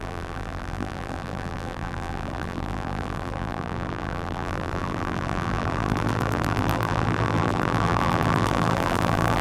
Rijeka, Pigeons Invasion - Rijeka, Pigeon Invasion